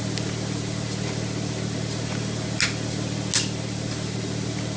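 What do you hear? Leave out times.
Five sharp clicks, unevenly spaced, from the steel top cap of a Bell vape tank being twisted open and closed by hand, over a steady low hum.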